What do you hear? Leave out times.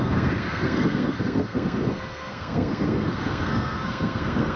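New Holland tractor's diesel engine running steadily as it drives along, a continuous low drone.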